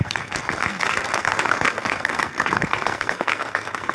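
Audience applauding, starting all at once and thinning slightly near the end.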